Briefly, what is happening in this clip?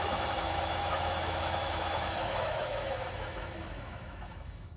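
A drill press runs at about 1000–1200 RPM, its twist drill cutting through thick steel plate.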